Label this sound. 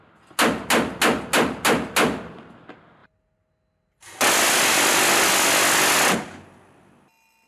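naval gun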